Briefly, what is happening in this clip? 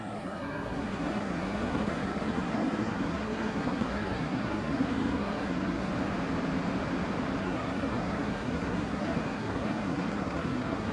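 R62A subway train standing at the platform with its doors open.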